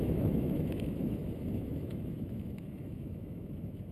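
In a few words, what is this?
bicycle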